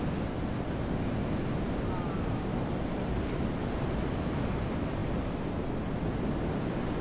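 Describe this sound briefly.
Steady rush of wind and ocean surf on a stormy coast, with wind buffeting the microphone.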